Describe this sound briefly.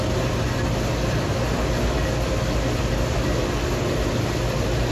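Bowling alley background noise: a steady low rumble, with no distinct pin strikes.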